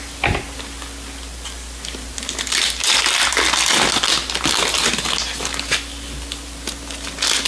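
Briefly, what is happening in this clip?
Foil wrappers of baseball card packs crinkling and tearing as they are handled and ripped open by hand, in repeated short flurries with quieter gaps between.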